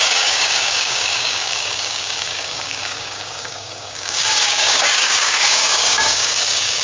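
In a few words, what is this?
sizzling oil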